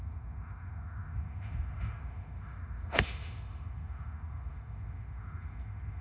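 A golf iron strikes a ball off a driving-range mat: one sharp crack about three seconds in, followed by a short fading hiss.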